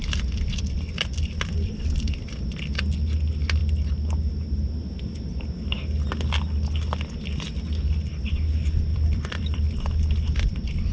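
A cat chewing and crunching a raw fish, with many irregular small crunches and clicks over a steady low rumble.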